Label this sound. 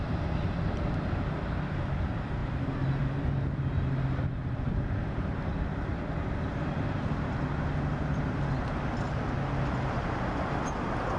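ambient noise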